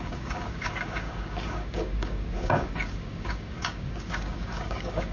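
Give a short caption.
Metal spoon stirring and scraping icing sugar with a little milk and vanilla in a ceramic bowl, mixing it into icing.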